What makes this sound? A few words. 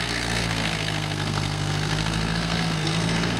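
tractor engine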